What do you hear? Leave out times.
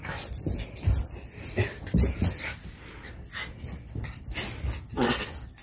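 Small dog making play noises while pawing and mouthing a telescoping magnet pickup tool on carpet.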